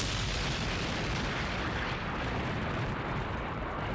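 A loud boom that starts suddenly and rolls on as a long, deep rumble, its upper hiss fading after about two seconds.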